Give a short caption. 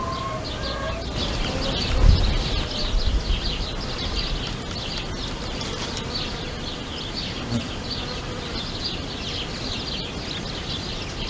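Outdoor ambience of a blossoming tree: insects buzzing, with many short, high bird chirps throughout and a low background rumble.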